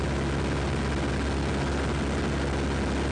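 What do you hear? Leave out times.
Piper PA-17 Vagabond's engine and propeller running at steady cruise power in flight, a constant drone heard inside the small cabin.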